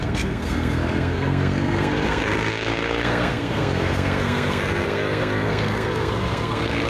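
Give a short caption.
Small motorcycle and motorcycle-sidecar tricycle engines running and passing in street traffic, their pitch rising and falling as they go by.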